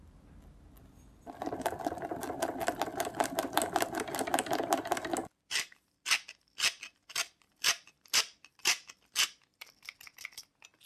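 Wire whisk beating béarnaise sauce in a stainless saucepan: rapid scraping strokes. About five seconds in the whisking stops, and a pepper mill grinds over the sauce in separate crunchy twists, about two a second.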